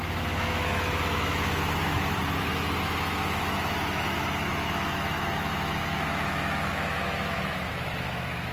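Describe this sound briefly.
Old farm tractor's engine running steadily.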